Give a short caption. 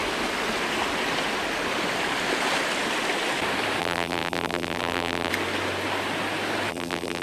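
Shallow mountain trout stream rushing over rocks and riffles in a steady rush of water.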